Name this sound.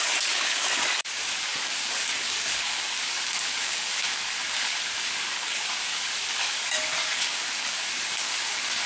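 forest ambience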